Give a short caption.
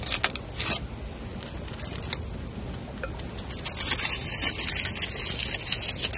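Camp-cooking handling sounds.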